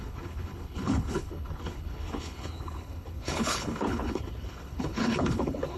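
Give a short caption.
Scattered clicks and knocks of hard plastic being handled: the spring clips of the truck's air filter box are unlatched and the lid with its intake tube is lifted off.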